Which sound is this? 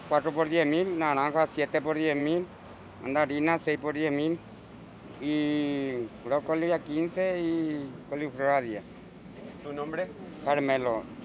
Speech > Conversation / Crowd
Vendedor de hortalizas Asuncion
Vocal sound. Street vendor offering fruits and vegetables.
south, america, paraguay, Street, field, asuncion, recording